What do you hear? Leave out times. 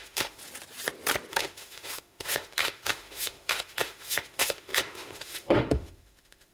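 Spellcaster's Tarot deck being shuffled by hand: a run of quick, irregular card taps and slaps.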